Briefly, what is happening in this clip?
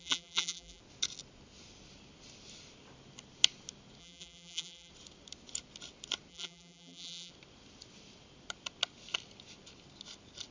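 Small Phillips screwdriver undoing the tiny screws around the rear housing of a Samsung Galaxy Note 2.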